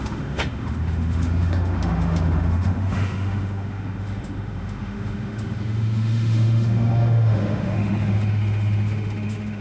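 Steady low rumble of the running forge, swelling louder about three-quarters of the way in, with a few light metallic clicks near the start as molten copper is poured from the crucible into graphite moulds.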